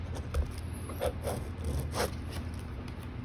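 Pen writing on paper: a handful of short strokes as a word is finished and a box is drawn round it, over a steady low room hum.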